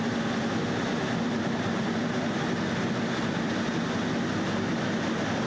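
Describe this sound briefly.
Trough pulp beater running, its beating roll churning paper pulp around the trough: a loud, steady mechanical churn with a constant low hum.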